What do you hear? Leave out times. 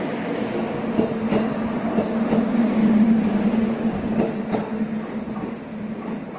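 JR Kyushu 783 series limited express train pulling away from the platform, its wheels clicking over the rail joints over a steady hum.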